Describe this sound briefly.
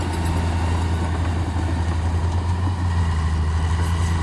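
Heavy diesel machinery engines running steadily, their pitch shifting a few times as the revs change.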